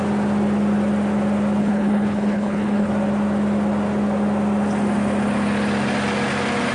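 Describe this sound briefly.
Cummins 6B six-cylinder turbo-diesel generator set running steadily, a loud even engine drone with a constant low hum.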